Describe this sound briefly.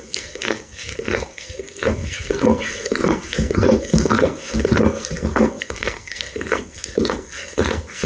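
English cream golden retriever licking and grooming its paw close to the microphone: a steady run of short licking strokes.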